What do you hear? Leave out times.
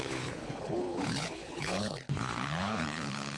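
The four-stroke single-cylinder engine of a 2010 KTM 250 SX-F motocross bike being ridden hard.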